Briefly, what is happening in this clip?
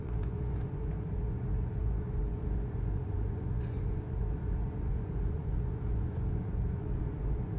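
Excursion boat's engine running steadily under way, a low even hum with a slight regular throb.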